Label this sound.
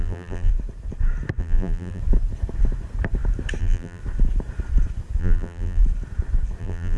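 footsteps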